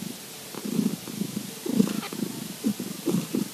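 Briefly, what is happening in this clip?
Mother cat purring faintly and rhythmically while nursing her week-old kittens.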